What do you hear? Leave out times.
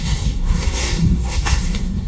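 KCS freight train's tank cars and covered hoppers rolling past at close range: a steady rumble, with the steel wheels squealing high-pitched on the rails, the squeal swelling and fading as the cars go by.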